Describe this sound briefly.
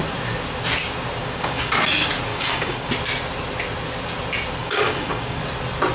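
Metal parts and tools of a TH400 transmission teardown clinking and knocking: scattered single knocks.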